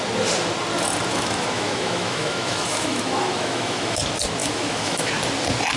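A long filleting knife cutting along a sea bass's backbone: quiet slicing at first, then a run of sharp clicks and taps from about halfway through as the blade meets bone and the cutting board, over steady background noise.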